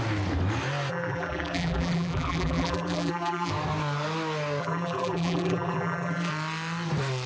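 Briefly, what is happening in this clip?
Air-cooled flat-six engines of classic Porsche 911 rally cars running hard, revs climbing and falling again and again through gear changes as the cars pass.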